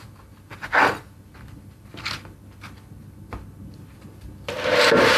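Serrated knife sawing through a crusty baguette: a few short, faint crunches of the crust breaking, the loudest about half a second in. Near the end a louder rustling and handling noise rises.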